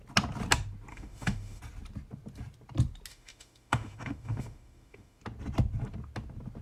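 Irregular clicks, taps and light knocks from handling a bathroom scale's metal frame and parts and a precision screwdriver while working the scale open.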